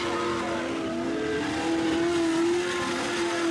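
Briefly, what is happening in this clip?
AMCA modified sedans racing on a dirt speedway oval, several engines running hard, their pitch rising and falling as the cars accelerate down the straights and back off into the turns.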